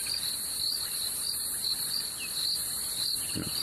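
Night insects in the bush: a steady high shrill, with a cricket chirping about twice a second. A quieter falling trill fades out shortly after the start.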